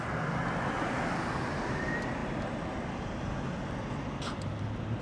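Road traffic on the street alongside: a steady hiss of passing cars' tyres and engines.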